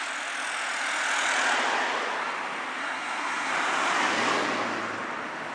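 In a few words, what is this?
emergency vehicle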